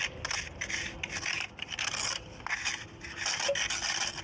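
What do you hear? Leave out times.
A nail set in a small wooden board scraping through fresh mortar joints between bricks, raking them out in many short, repeated scraping strokes.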